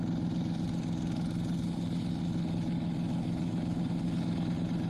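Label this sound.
hand tractor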